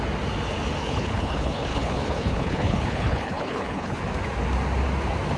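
Steady outdoor background noise, mostly the low rumble of road traffic.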